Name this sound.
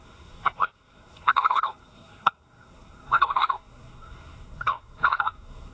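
wild turkey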